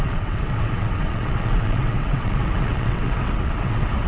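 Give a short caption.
Wartburg 1.3's VW-built 1.3-litre four-cylinder engine running at steady motorway speed, heard inside the cabin together with tyre and wind noise.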